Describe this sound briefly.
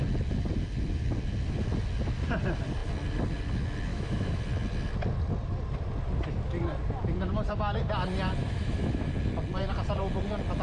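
Steady wind rush and rumble on the microphone of a camera on a bicycle in motion.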